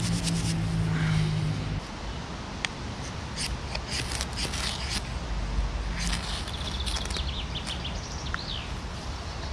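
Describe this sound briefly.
Outdoor ambience with birds chirping, over the crackle and rustle of dry twigs and dry grass being broken and twisted into a tinder nest by hand.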